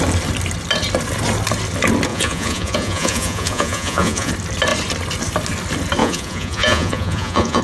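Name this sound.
stirring spoon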